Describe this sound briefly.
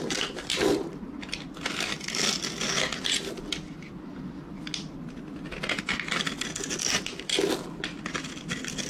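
A utility-knife blade cutting through a bar of dry soap, scoring it into small cubes and slicing them off with crisp crackling crunches.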